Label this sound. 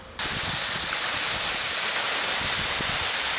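sea waves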